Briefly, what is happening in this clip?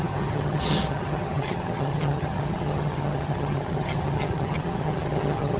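Steady low hum of kitchen ventilation.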